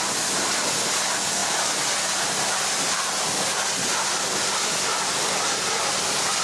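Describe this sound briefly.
Pressure-washer spray hissing steadily as the wand sprays the underside and wheels of a John Deere 9670 STS combine harvester, with a steady low hum underneath.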